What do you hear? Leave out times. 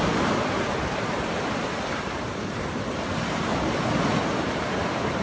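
Sea surf washing onto the beach in slow swells.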